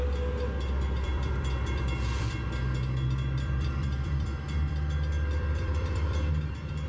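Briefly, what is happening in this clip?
Metrolink commuter train's diesel locomotive running steadily as the train moves through the station, a low engine drone with whining overtones.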